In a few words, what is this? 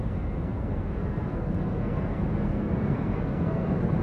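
container ship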